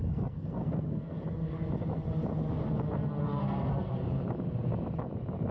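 Piston engines of a formation of propeller aerobatic planes droning overhead, the pitch sweeping downward around the middle as they pass. Wind buffets the microphone.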